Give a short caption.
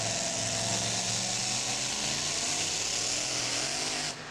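Modified two-wheel-drive pulling truck's engine idling with a steady low hum and hiss.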